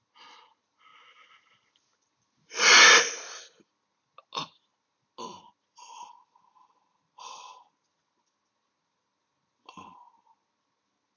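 A man's strained breath sounds and vocal outbursts: one loud, forceful wheezing gasp about two and a half seconds in, then several shorter gasps and breaths over the following seconds.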